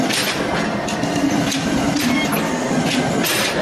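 Workshop machinery running with a steady hum, overlaid by irregular sharp metallic clicks or knocks, about two a second.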